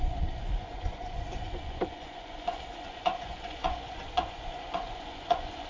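Chicken and onions sizzling in a wok over a pump-pressurized camp stove: a steady frying hiss, joined from about two and a half seconds in by an even ticking roughly twice a second.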